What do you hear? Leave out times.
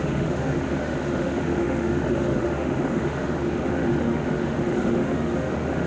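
Steady in-cab driving noise of a vehicle cruising on a highway: a low engine hum under tyre and road noise.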